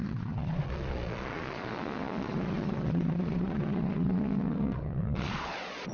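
Steady jet engine roar from a small single-seat jet, a BD-5J microjet, as it flies low and banks past. About five seconds in, a sudden loud rushing whoosh cuts across as a smoke-trailing missile streaks by. It is followed by a run of quick, evenly spaced high beeps near the end.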